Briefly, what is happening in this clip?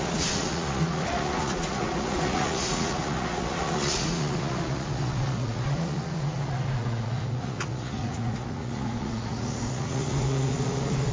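Turbocharged Fiat Seicento race car's engine at racing speed, heard from inside the stripped cabin.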